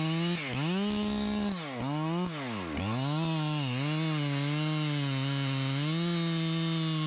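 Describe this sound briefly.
Husqvarna two-stroke chainsaw cutting through a tree trunk at high revs, the engine note repeatedly dipping and climbing back as the throttle is eased and squeezed.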